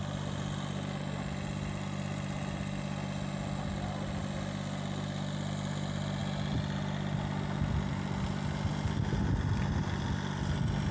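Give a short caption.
Aircraft engines running steadily at an airfield: a continuous low hum with a haze of turbine noise.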